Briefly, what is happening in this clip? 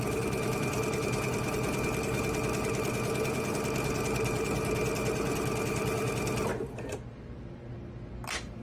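Electric sewing machine stitching a straight seam.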